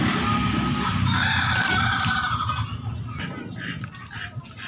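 A rooster crowing once, about a second in, with a held, strained call. A run of short sharp taps follows in the second half.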